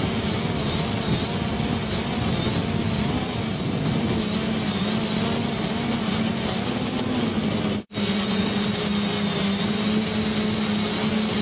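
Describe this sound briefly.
Small multirotor drone's motors and propellers running steadily, a hum with a high whine that wavers slightly in pitch.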